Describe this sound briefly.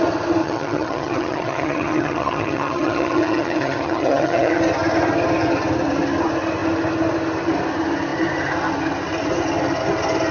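Belt-driven meat grinder running steadily as it grinds wafer biscuits through its plate, with a steady hum.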